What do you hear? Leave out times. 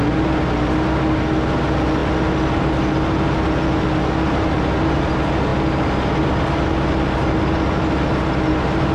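Case 320TR skid steer's diesel engine running hard while towing a stuck 26,000 lb box truck on a rope.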